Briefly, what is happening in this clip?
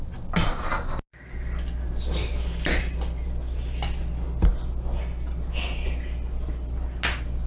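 Metal spoon clinking and scraping against a bowl while someone eats.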